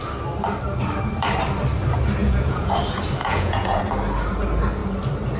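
Metal spoons clinking and scraping against a metal pan while eating, with about half a dozen sharp clinks at irregular intervals over a low steady hum.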